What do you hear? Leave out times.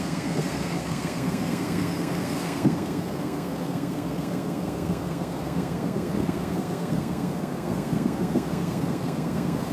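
A patrol gunboat under way at sea: the steady low drone of its engines, mixed with wind buffeting the microphone and water rushing past the hull.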